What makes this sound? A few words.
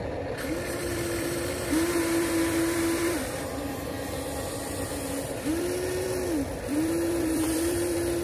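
RC excavator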